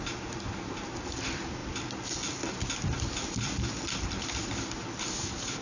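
Playing-card boxes being handled and set down on a cloth-covered table: faint scattered taps and rustles, with one louder knock a little under three and a half seconds in.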